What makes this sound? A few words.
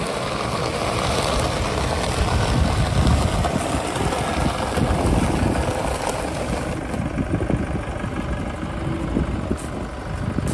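pickup engine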